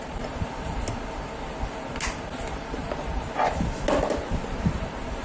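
Plastic pencil box being handled and turned over, giving a few sharp clicks and taps of plastic. The loudest click comes about three and a half seconds in.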